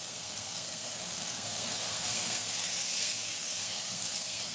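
Ribeye steak sizzling steadily as it sears in a hot cast iron skillet on high heat, a dense hiss that swells a little about halfway through.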